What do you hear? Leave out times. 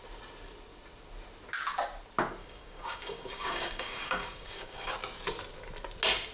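Metal spoon stirring cumin seeds and salt into water with tomatoes and peas in a stainless steel saucepan. The spoon scrapes and knocks against the pot.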